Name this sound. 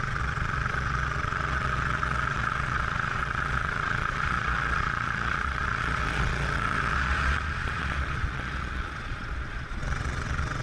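go-kart engine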